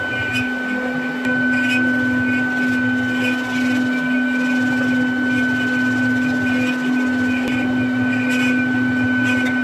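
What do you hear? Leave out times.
A workshop machine running steadily, a constant low hum with a thin high whine over it, unchanging throughout. Small clicks and rustles of wooden parts being handled sound over it now and then.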